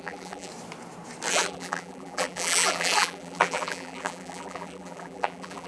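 Zipper on a black fabric notebook folio being unzipped in a few quick pulls, the longest about three seconds in, followed by a couple of light handling sounds.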